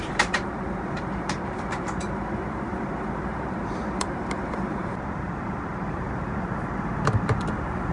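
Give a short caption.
Steady cabin noise inside an Airbus A380.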